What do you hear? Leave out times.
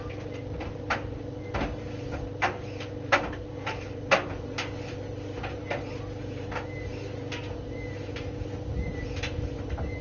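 White Knight tumble dryer running with a steady hum.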